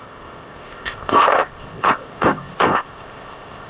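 Tarot cards being handled on a table: a short rustle, then three sharp card snaps or taps about 0.4 s apart.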